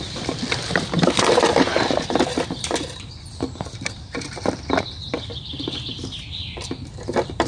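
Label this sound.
caged birds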